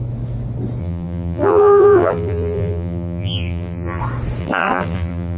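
Blue-and-gold macaw calling: a short pitched call about one and a half seconds in, then a brief harsh squawk about four and a half seconds in.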